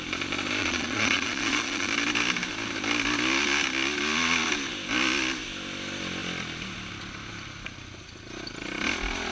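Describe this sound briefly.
Racing ATV engine revving up and down over and over as it is ridden hard.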